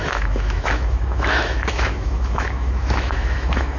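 Footsteps of a person walking at a steady pace, a footfall about every two-thirds of a second, with a short high note about three-quarters of the way through.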